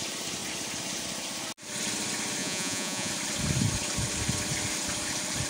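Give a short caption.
Water spraying and splashing from a fish-cage aerator fountain, over a steady hum.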